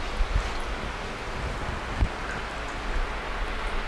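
Water running and dripping off a freshly scalded raw turkey into the pan below as it is lifted, a steady watery hiss, with one dull thump about two seconds in.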